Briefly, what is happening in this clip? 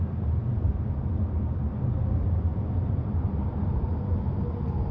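Trams pulling into a street tram stop.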